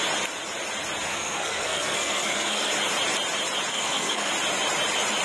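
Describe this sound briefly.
Water rushing and splashing down a small rocky cascade, a steady noise with sudden cuts between shots.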